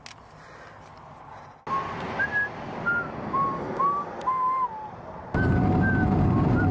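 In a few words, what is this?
whistling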